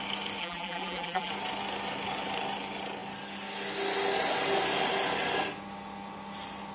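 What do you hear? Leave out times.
Wood lathe running with a steady motor hum while a hand-held turning tool cuts into the spinning wooden blank.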